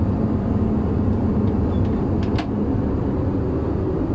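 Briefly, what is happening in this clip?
Steady loud rumble and rush inside an Airbus A319 passenger cabin, from its jet engines and the airflow.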